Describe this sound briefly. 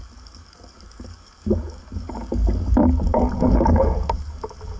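Water splashing and sloshing at the surface, heard from just underwater, as a spearfisherman handles his speargun and a speared fish.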